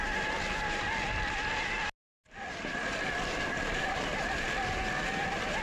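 Electric mountain bike's mid-drive motor whining steadily under pedalling, over the rush of tyres rolling on gravel. The sound cuts out completely for a moment a little over two seconds in, then resumes.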